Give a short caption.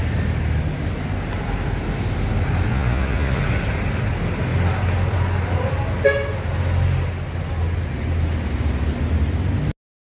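Street traffic.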